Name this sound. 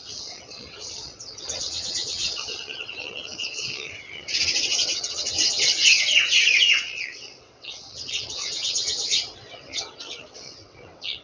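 birds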